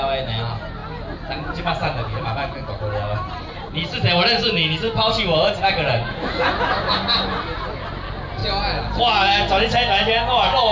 南寮村, Lüdao Township - In the street
In the street
Lyudao Township, Taitung County, Taiwan, 30 October